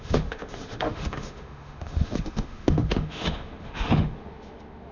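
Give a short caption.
A handful of irregular knocks and thumps.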